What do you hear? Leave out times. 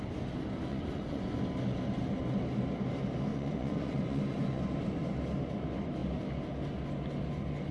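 Canadian National F3A diesel locomotive No. 9000 running past on its own, its EMD 567 engine drumming steadily.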